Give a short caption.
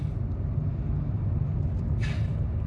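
Steady low rumble of road and engine noise inside a Hyundai Stargazer's cabin cruising at about 65 km/h, picked up through a phone's built-in microphone.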